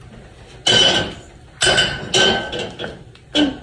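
Small glass salt shaker clinking against a hard surface: three sharp knocks with a brief ringing tone, about a second apart, and a softer one near the end.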